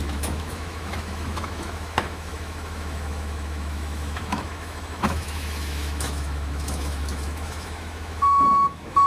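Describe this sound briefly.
Garbage truck engine running steadily while its automated arm lifts and empties a yard-waste cart, with several metal clanks.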